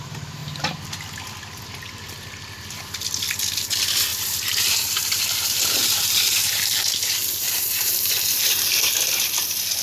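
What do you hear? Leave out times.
Water being poured and splashed by hand over live magur (walking catfish) in a wicker basket.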